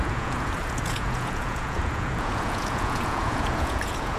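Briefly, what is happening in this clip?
Steady noise of heavy interstate traffic on the I-70 bridge ahead: a constant hiss of tyres over a low hum of engines, with a few faint ticks.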